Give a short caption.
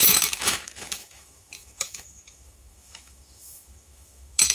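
Intermittent rustling, crinkling and tearing noises of material being handled, with a few clicks.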